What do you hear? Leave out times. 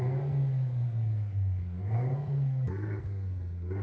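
A 2019 Mercedes C300's turbocharged 2.0-litre four-cylinder engine, heard through a de-catted Armytrix valvetronic exhaust with the valves open.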